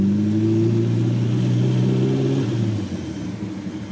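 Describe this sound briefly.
TVR sports car engine and exhaust accelerating through the gears, its note rising and falling with each gear change.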